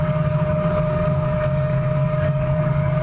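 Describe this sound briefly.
Helicopter heard from inside its open side door while hovering for a winch hoist.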